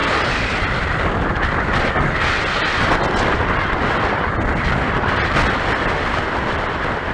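Wind rushing and buffeting over the onboard camera's microphone on an RC scale glider in flight: a steady rushing noise with a low rumble, easing off near the end as the glider slows to land.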